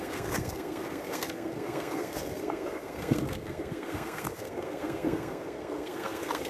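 Steady wind noise on the microphone over a low wash of shallow sea water, with a few faint clicks.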